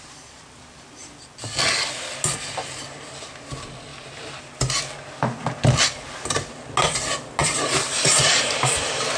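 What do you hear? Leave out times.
Wooden spatula stirring sugar, lemon juice and water in a stainless steel pot, knocking and scraping against the metal.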